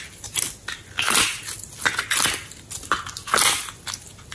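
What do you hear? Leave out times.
Sticky putty being peeled and pulled out of plastic trays and squeezed by hand, giving irregular wet crackles, pops and tearing sounds.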